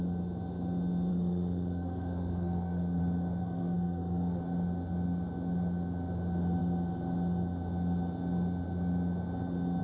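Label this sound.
turboprop engine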